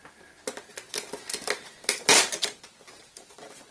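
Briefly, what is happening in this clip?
A clear plastic retail box being opened and handled: a run of irregular plastic clicks, crinkles and scrapes, with a few louder clatters.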